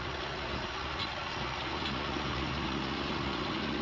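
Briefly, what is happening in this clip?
John Deere 6930 tractor's six-cylinder diesel engine pulling hard as it ploughs, with a steady drone.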